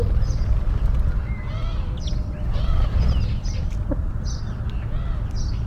Luttons, UK - bird feeder soundscape ...
bird feeder soundscape ... SASS ... bird calls from ... robin ... house sparrow ... starling ... collared dove ... crow ... great tit ... blue tit ...wood pigeon ... dunnock ... rook ... background noise ...